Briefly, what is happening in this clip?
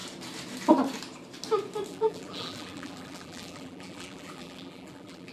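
Gold foil wrappers of Ferrero Rocher chocolates crinkling as several people unwrap them by hand.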